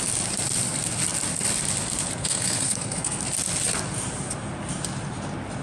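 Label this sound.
plastic handling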